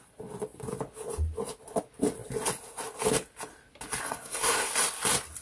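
Packing paper crinkling and rustling as it is handled and pulled from inside a new clog, in short irregular scrunches.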